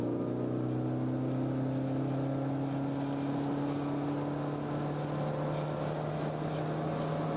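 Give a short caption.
Toyota Prius Plug-in's 1.8-litre four-cylinder petrol engine at full-throttle acceleration, heard from inside the cabin.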